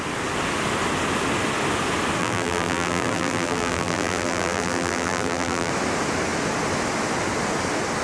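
Steady rush of a mountain stream's flowing water, an even noise that holds level throughout.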